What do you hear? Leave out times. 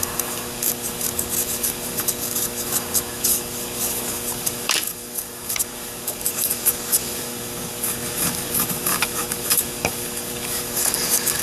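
Hands handling a paper template and a wooden CO2 dragster body on a wooden workbench: paper rustling and scattered small clicks and taps.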